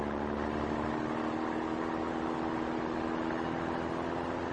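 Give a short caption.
Truck engine sound revving.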